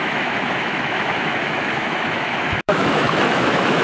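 Small rocky mountain stream running over stones, a steady rush of water. A brief drop-out comes just under three seconds in, after which the water is a little louder and brighter.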